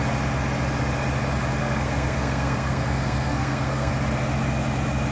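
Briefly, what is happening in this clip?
A large engine running steadily with a constant low drone.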